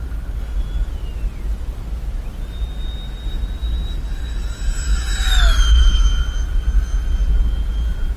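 The ParkZone Habu's brushless electric ducted fan, running on a 4S lipo, whines as the jet makes a fast pass. Its high whine grows louder, then drops sharply in pitch as the model goes by about five and a half seconds in. Wind rumbles on the microphone throughout.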